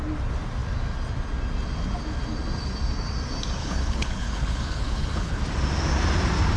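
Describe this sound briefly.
City street traffic: a steady low rumble of engines and tyres.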